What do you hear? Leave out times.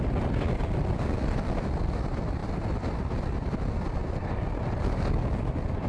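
Jan Shatabdi Express passenger train running at speed, a loud, steady rumble of wheels on the rails.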